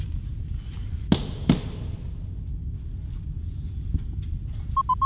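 Two sharp knocks, about half a second apart, over a steady low rumble, then a quick run of five short, high beeps near the end.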